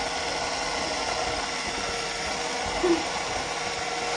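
Small LEGO electric motor running steadily, turning a glass jar of soapy water with a rag inside in a home-built toy washing machine. A brief vocal sound comes about three seconds in.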